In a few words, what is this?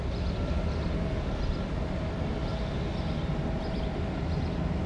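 concrete mixer truck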